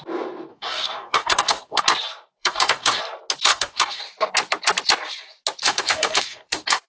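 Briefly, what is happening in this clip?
Small magnetic balls clicking as they snap together, in quick runs of sharp clicks with short pauses between.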